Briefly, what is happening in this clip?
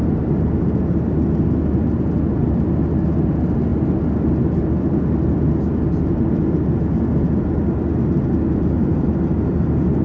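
Steady cabin noise inside a Boeing 737-900ER at cruise: the deep drone of its turbofan engines mixed with rushing airflow.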